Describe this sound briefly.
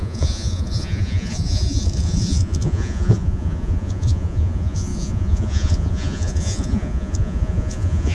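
Spinning reel being cranked while fighting a hooked striped bass, with scattered clicks of reel and rod handling, over a steady low rumble of wind on the microphone.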